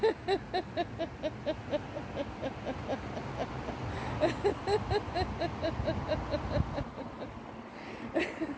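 A woman's laughter-yoga laughing, a continuous run of rapid 'ha-ha-ha' pulses, about four or five a second, breaking off briefly about six and a half seconds in and then starting again. A low road-traffic rumble runs underneath, strongest around the middle.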